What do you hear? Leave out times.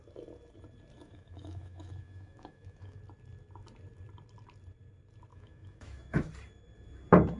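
Hot milk tea poured from a pan through a plastic mesh tea strainer into a cup, trickling and splashing unevenly.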